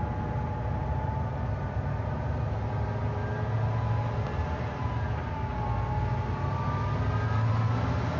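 Diesel engine of a MAN heavy-haulage truck running as it approaches slowly with a heavy trailer load, a steady low rumble with a higher whine above it that slowly wavers in pitch, growing a little louder near the end.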